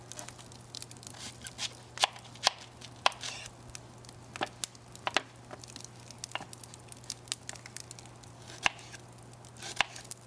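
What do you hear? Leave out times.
Kindling catching alight in a brick grill after a match is struck, with a rising rush of flame and a few crackles.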